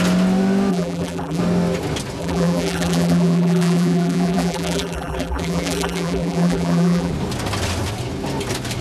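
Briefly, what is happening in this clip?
Volvo 240 rally car's engine heard from inside the cabin, held hard at high revs in third gear, its pitch dropping and climbing back several times as the driver lifts and accelerates through bends. Gravel and stones crack sharply against the underbody throughout.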